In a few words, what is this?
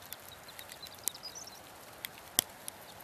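songbird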